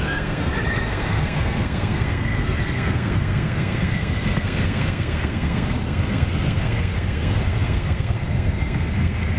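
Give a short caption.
Boeing 777-200 jet engines running at taxi power.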